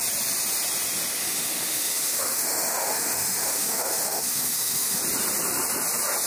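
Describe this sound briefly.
Compact Kärcher electric pressure washer spraying a high-pressure water jet.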